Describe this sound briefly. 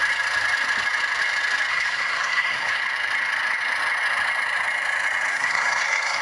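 HO-scale Atlas ALCO RS-1 model diesel locomotive running along the track.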